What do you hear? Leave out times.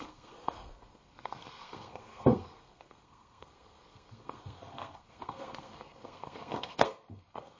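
Cardboard box being unpacked by hand: rustling and scraping of cardboard and paper packing, with scattered sharp knocks and clicks as the plastic strapping is cut away.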